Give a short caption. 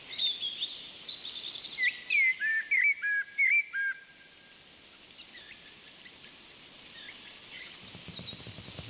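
Night insect chorus, a steady pulsing cricket trill, with three short low hooting calls.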